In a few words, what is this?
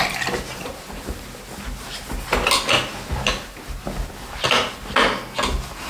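water tap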